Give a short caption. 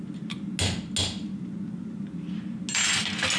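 Steel hammer blows on a steel door-hinge leaf on an anvil.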